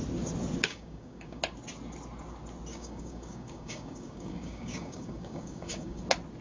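Screwdriver working the screws of a small brush-cutter carburetor: light metal scraping and scattered clicks, with three sharper clicks about one, one and a half, and six seconds in.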